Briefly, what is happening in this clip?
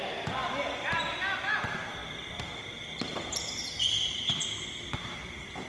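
Basketball bouncing on a hard court in a run of repeated thumps as it is dribbled.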